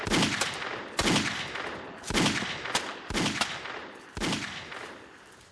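A series of gunshots, five loud reports about a second apart, each trailing off in a short echo, with a fainter pop near the end.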